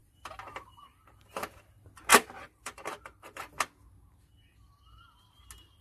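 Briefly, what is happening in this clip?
Scattered clicks and taps from a screwdriver and plate frame as a licence plate is fastened to a motorcycle's rear, with birds chirping in the background.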